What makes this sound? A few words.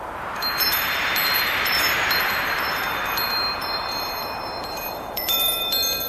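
wind chimes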